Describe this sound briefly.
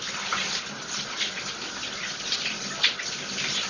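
Handheld shower head spraying water onto clothing and splashing into a bathtub: a steady hiss of running spray.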